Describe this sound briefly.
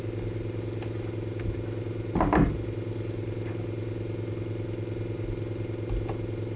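Steady low electrical hum with a buzzy stack of tones, picked up by the recording microphone.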